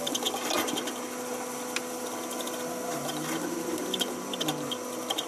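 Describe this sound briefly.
A silicone spatula stirring and scraping cooked rice around a nonstick frying pan, with a few sharp taps against the pan, over a steady low hum.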